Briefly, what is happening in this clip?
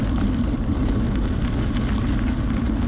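Bicycle tyres rolling steadily over a gravel trail, the crunch and crackle of the gravel under a heavy, constant wind rumble on the microphone.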